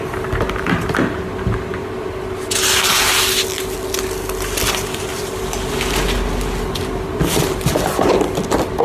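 Packaging being handled in an unboxing: a few light clicks and knocks, a burst of rustling about two and a half seconds in, and a run of small clicks and knocks near the end, over a faint steady hum.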